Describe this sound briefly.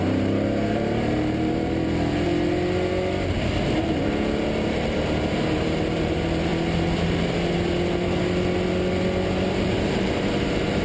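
TVR Tuscan race car's engine heard loud from inside the cabin at racing speed.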